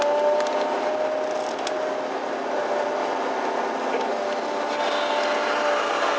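Link-Belt 210 LX excavator heard from inside its cab, its diesel engine and hydraulics running steadily under load with a steady whine as the log grapple swings and holds a log.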